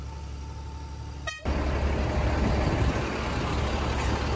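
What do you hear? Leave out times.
Truck engine running steadily, heard from inside the cab.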